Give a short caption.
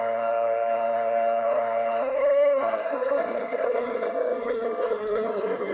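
A loud, sustained siren-like wail of the air-raid kind. It holds one steady pitch.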